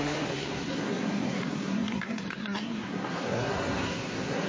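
Small two-stroke chainsaw engine running unevenly at idle after being primed with fuel, its pitch wavering, with a few sharp plastic clicks about halfway through as its top cover is taken off.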